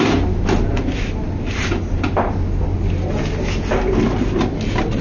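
A few sharp clicks and knocks of plastic parts being handled on a folding portable camping toilet, the loudest just after the start.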